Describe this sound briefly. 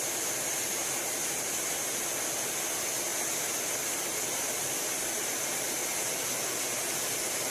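Steady rushing noise of airflow and engines heard inside the cockpit of an F/A-18 Hornet fighter jet in flight, even and unchanging, with a strong high hiss.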